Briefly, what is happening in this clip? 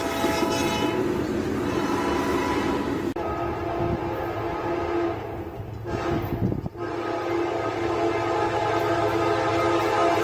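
Diesel freight locomotive's air horn sounding several long blasts at a grade crossing, with the low rumble of the train between blasts.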